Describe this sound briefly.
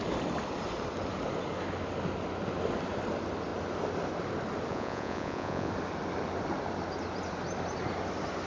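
Steady rush of a shallow river flowing around a wading angler, with some low wind rumble on the microphone.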